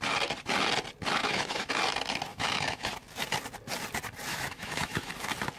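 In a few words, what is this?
sponge scratching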